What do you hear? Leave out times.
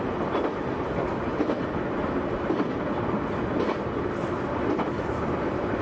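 JR East E131 series 600-subseries electric train running at speed: a steady rumble of wheels on rail with a few faint scattered clicks.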